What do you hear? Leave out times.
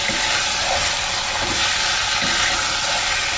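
Marinated lamb chops sizzling steadily in hot oil in a karahi (wok) with fried onions and spices. A wooden spatula stirs them, scraping and knocking against the pan in many small clicks.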